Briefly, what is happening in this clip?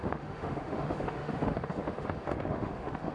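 WWII DUKW amphibious truck driving along a road on its original gasoline engine, with steady engine and road noise, frequent rattles and knocks from the vehicle, and wind buffeting the microphone.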